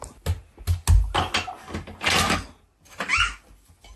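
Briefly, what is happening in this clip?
Wooden toy train track pieces knocking and clattering as they are handled and set down on a hardwood floor, in a run of irregular knocks and short rattles.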